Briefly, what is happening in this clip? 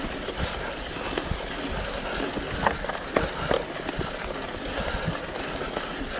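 Mountain bike riding over a rough dirt forest track, heard from a camera mounted on the bike: a continuous rumble of tyres on dirt with frequent knocks and rattles as the bike goes over bumps.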